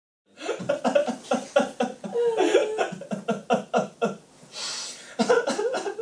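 A man sobbing loudly in rapid, choked gasps, about three a second, with a wavering drawn-out wail partway through and another burst of sobs near the end.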